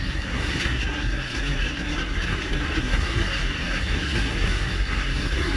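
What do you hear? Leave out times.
BMW R1200GS Adventure's boxer-twin engine running on a dirt track, with wind noise on the microphone.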